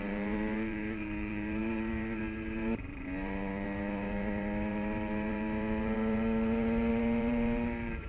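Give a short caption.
Small dirt bike engine revving up and down as it rides through the gears.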